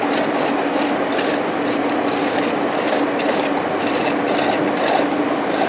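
Hand file scraping across the end of a brass rod in quick, even back-and-forth strokes, about three a second.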